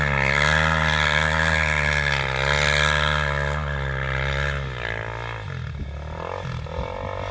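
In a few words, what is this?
dirt bike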